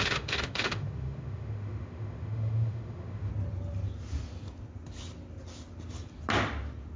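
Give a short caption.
Tapered hand reamer being worked in a drilled hole in wood to make a conical hole for a tapered pin.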